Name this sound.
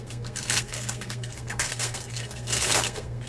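plastic wrapper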